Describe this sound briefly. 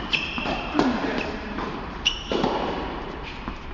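Tennis ball rally.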